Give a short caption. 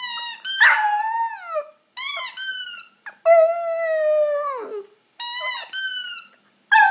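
Shih Tzu puppy howling over and over.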